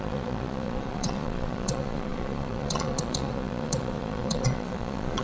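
Computer mouse clicking: about ten short, sharp clicks at irregular intervals, several in quick succession around the middle, over a faint steady electrical hum.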